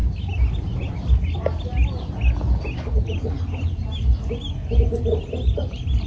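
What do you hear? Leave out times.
A crowd of newly hatched Pekin ducklings peeping constantly, many short high calls overlapping, over a steady low rumble.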